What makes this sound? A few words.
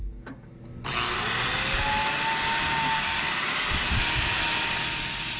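angle grinder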